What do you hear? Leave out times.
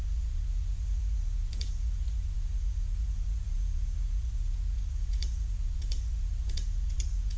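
Irregular clicks of a computer mouse and keyboard, often two or three close together, over a loud steady low hum.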